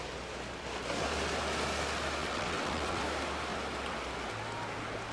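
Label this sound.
ocean waves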